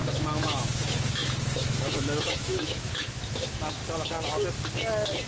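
Metal spatula scraping and tossing fried rice around a carbon-steel wok, with repeated sharp scrapes over the sizzle of the frying rice. A steady low hum runs underneath.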